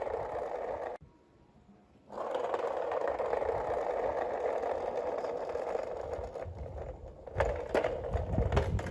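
Handmade wooden model Toyota Fortuner driving on asphalt: a steady, rough rolling and scraping noise from its wooden wheels and drive. It breaks off for about a second near the start, then resumes. In the last few seconds it turns into irregular knocks and thumps as the car bumps over rough concrete.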